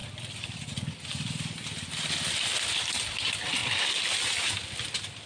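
Dry palm fronds and leaf litter rustling and crackling as they are trodden on and pushed aside by hand, with sharp snaps of stiff frond stems in the middle, over a low rumble.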